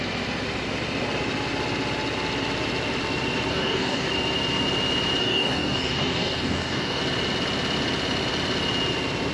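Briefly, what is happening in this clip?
2021 Harley-Davidson Street Bob 114's Milwaukee-Eight 114 V-twin engine running steadily while the bike is ridden.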